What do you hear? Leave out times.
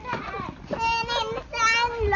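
Young children's high-pitched shouts and calls while playing.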